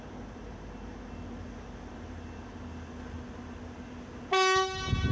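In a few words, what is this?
train horn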